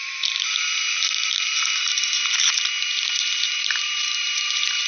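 Small scattered clicks and scrapes of hands working on an RV roof vent's plastic trim as it is refitted. They sit over a faint steady hiss and thin high whine, and the whole sound is tinny with no low end.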